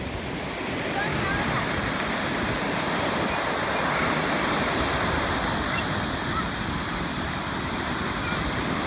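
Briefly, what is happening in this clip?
Ocean surf breaking on a sandy beach.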